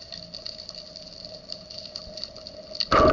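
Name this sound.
water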